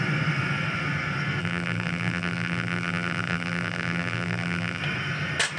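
Gas burner of a homemade crucible furnace running steadily on a low setting, a continuous rushing roar of burning gas in the lidded chamber. A single sharp click near the end.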